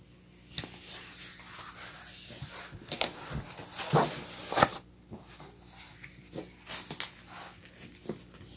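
Rustling and crinkling of a rolled diamond painting canvas and its paper and plastic wrapping being handled and unrolled on a table, with a few sharp clicks between about three and five seconds in, then quieter handling.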